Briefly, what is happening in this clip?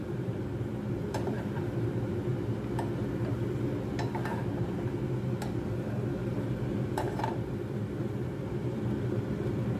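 A spatula scrapes and taps against a non-stick frying pan as pasta and vegetables are stirred, giving scattered sharp clicks over a steady low hum.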